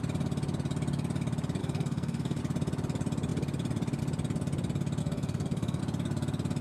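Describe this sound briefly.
Small engine of a motorized outrigger boat (bangka) running steadily at an even pitch while the boat is under way.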